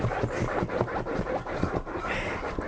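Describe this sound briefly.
Dog pawing and scratching at the fabric seat cushion of an upholstered armchair: a dense run of quick scratches, digging to fluff up the seat.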